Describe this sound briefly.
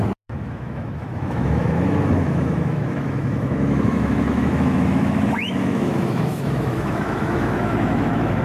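Articulated lorries driving past close by, their diesel engines and tyres rumbling steadily.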